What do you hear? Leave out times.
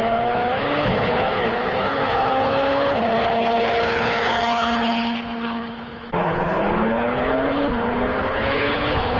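Modern turbocharged rally cars driven hard on tarmac. The engines rev up and drop in pitch at each gear change, in several separate passes cut one after another.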